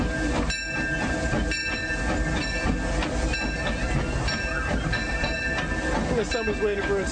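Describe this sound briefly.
Cab sound of the C.K. Holliday, a 4-4-0 steam locomotive, running: a loud, steady rumble and hiss.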